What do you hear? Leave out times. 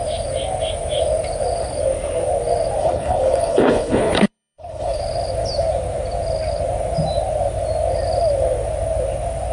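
Riverbank outdoor ambience of wildlife.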